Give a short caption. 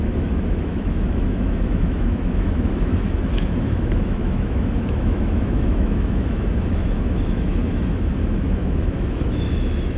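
Freight train cars rolling past: a steady, heavy rumble of wheels on rails.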